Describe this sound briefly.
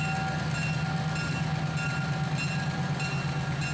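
CSX diesel freight locomotives passing.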